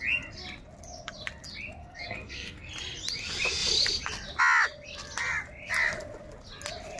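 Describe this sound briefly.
A flock of house crows cawing again and again in short, hoarse calls that overlap one another.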